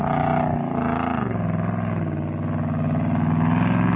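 Motor vehicle engine revving. Its pitch wavers over the first second or so, then settles into a steady drone that rises slightly near the end.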